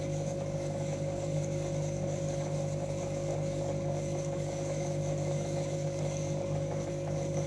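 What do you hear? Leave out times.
Steady mechanical hum of an aquarium air pump driving the tank's bubbler, an even drone that does not change.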